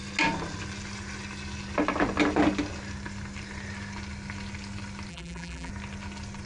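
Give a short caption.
Steel ladle scraping and knocking against an aluminium pressure-cooker pot as masala is stirred.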